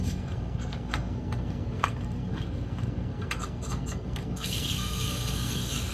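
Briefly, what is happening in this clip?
A few light clicks of small plastic parts being handled.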